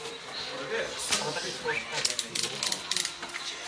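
Sleeved Magic: The Gathering cards being shuffled by hand, with a quick run of crisp plastic clicks in the second half.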